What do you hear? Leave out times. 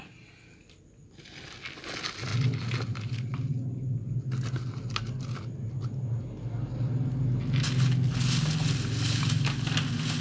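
Cats eating from plastic bowls: irregular crunching and clicking as they chew their food.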